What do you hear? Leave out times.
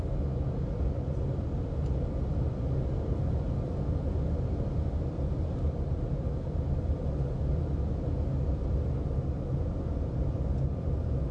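Steady airliner cabin noise on final approach to landing: a constant low rumble of engines and airflow with a faint steady hum above it.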